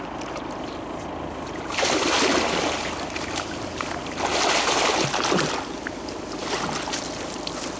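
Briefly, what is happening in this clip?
Water splashing and sloshing as a landing net holding a carp is lifted out of a lake.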